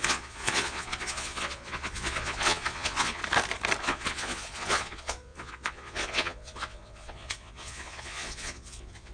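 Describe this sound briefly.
Clear plastic packaging bag crinkling and crackling as hands open it and slide the contents out.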